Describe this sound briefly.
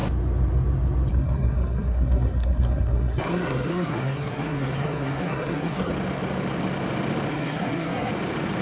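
Steady road and wind noise of a four-wheel drive on the move, heard from outside at the open window.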